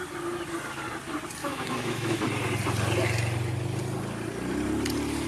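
A motorcycle engine passing close by, loudest about halfway through, with its pitch rising near the end.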